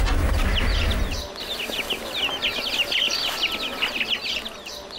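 A low hum for about the first second and a half, then faint, rapid peeping of chicks in a poultry run: many short, high, falling cheeps one after another, tailing off near the end.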